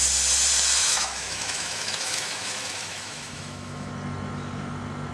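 Stovetop pressure cooker whistling: steam hissing loudly out from under the weight on the lid, then dying away after about a second. This is the cooker at full pressure venting as one of its whistles while the rice cooks.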